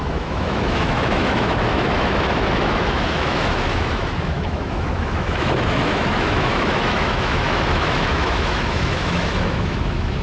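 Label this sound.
sea waves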